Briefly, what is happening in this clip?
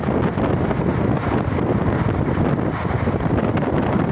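Wind buffeting the microphone through an open window of a moving vehicle, over a steady travel rumble.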